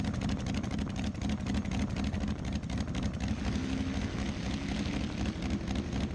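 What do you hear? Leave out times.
Dragster engine idling loudly and steadily, heard from on board.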